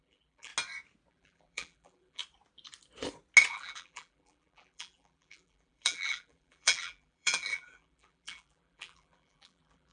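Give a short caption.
Metal spoon clinking and scraping against a porcelain soup bowl in scattered, irregular strikes, with chewing of dumplings and rice cakes in between.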